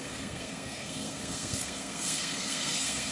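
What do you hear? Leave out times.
Turboprop engines of a C-130J Super Hercules running on the ramp.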